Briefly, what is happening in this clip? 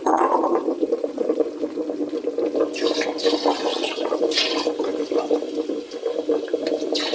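A pot of vegetables and broth bubbling on the stove.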